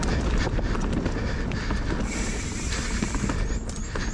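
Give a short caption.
A mountain bike descending a rough dirt trail, heard from a bike- or rider-mounted camera: tyres running over dirt, roots and rocks, with constant rattling and knocking from the bike over the bumps and wind rumbling on the microphone.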